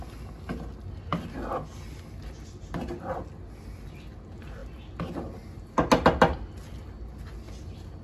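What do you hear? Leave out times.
Wooden spoon stirring shrimp and onions in a thick cream sauce in a cast-iron skillet.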